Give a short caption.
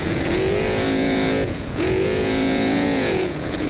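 Open-header racing boat engine running hard, loud, with water and wind rushing past the hull.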